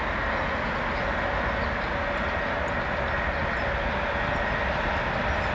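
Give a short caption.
Steady rumble of distant vehicles.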